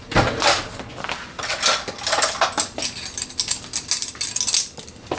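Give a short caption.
Irregular clattering and clinking of plastic measuring spoons against a stainless steel mixing bowl and other kitchen utensils: a string of quick, uneven knocks.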